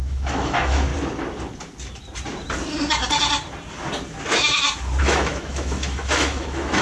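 Goats bleating, with two clear bleats about two and a half and four and a half seconds in, amid shorter knocks and rustling and a low steady hum.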